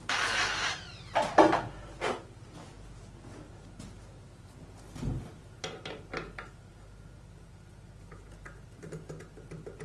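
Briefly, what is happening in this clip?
Steel drive sprocket and hand tools clinking and scraping against a Babetta moped's engine while the sprocket is fitted.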